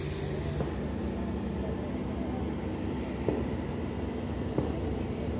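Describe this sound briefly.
Liebherr mobile crane's diesel engine running steadily.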